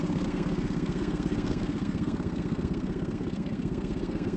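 Small outboard motor running steadily at low speed, an even, fast engine pulse.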